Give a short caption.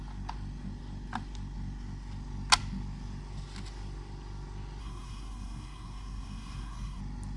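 Small sharp clicks of RAM modules being pushed into the motherboard's memory slot and snapping into its latches.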